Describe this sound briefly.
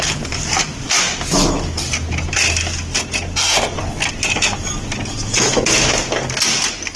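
Irregular clicks, taps and rattles of the plastic casing and sheet-metal side plate of an HP LaserJet 1320 printer being handled and worked loose by hand.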